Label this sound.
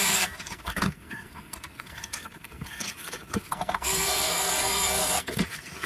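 string winder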